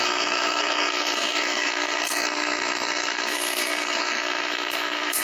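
Prunus J-160 portable radio's speaker giving a steady buzzing hum with a few faint clicks as it is switched over to the AM band; the hum cuts off sharply near the end.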